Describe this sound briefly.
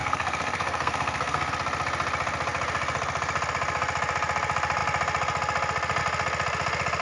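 Two-wheel power tiller's single-cylinder diesel engine running steadily with a rapid, even knocking clatter as it drives its cage wheels through paddy-field mud.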